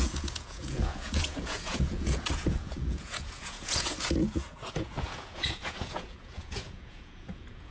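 Packing material rustling and crinkling, with scattered knocks and clicks, as a stoneware bowl is lifted out of its box; the loudest handling comes a little after halfway, and it quietens near the end.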